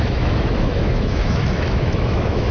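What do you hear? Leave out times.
Ocean surf breaking and washing around the legs, with wind buffeting the microphone in a steady, heavy rumble.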